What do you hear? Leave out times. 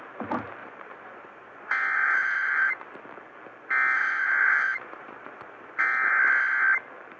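Emergency Alert System activation heard over AM radio through the radio's speaker.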